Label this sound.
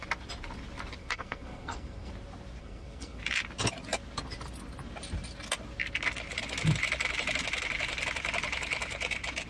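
electric screwdriver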